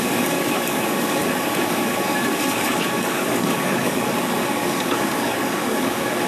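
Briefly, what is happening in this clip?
HP Color LaserJet CM3530fs MFP running steadily through its startup initialization.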